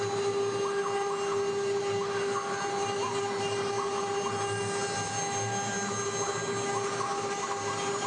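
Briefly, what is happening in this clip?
Spindle of a Twitte 737-series CNC rotary milling machine running at a steady high-pitched whine while its fine carving bit mills a wooden baluster, with an irregular crackle from the cutter chipping the wood.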